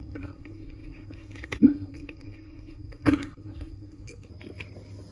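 A cat chewing small dry treats in faint crunches and ticks. Two louder sharp knocks stand out, the first a little over one and a half seconds in and the second about a second and a half later.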